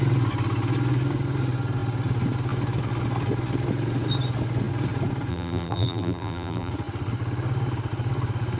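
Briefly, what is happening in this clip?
Royal Enfield Himalayan's single-cylinder engine running at steady throttle while riding a dirt trail.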